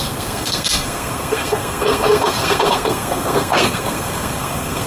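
Light, irregular clicks and rubbing of hands working plastic motorcycle fairing panels into place, about half a dozen taps, the loudest nearly four seconds in.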